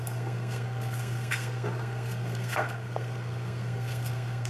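Sheets of 12x12 scrapbook paper handled on a tabletop: a few soft rustles and taps, the sharpest about three seconds in, over a steady low hum.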